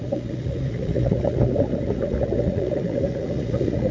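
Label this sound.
scuba bubbles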